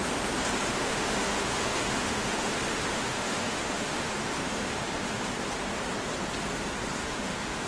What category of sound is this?
Sound effects > Natural elements and explosions